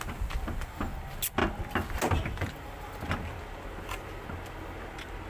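Scattered knocks and clicks, the loudest about one and a half and two seconds in, over a low background rumble.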